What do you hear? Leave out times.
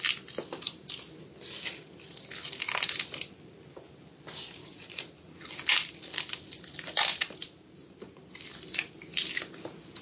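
Soaked Purbasari Red antibacterial bar soap squeezed and crumbled by bare hands: irregular wet squelches and crisp crackles as the soft, waterlogged soap breaks into mushy lumps.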